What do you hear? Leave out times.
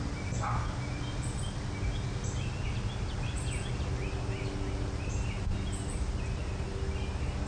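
Outdoor ambience of birds singing.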